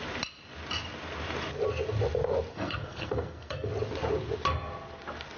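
Chopped vegetables being spooned into a pot of onions frying in hot oil: a metal spoon clinks against the aluminium pot and plate in short knocks while the oil sizzles and the pot is stirred.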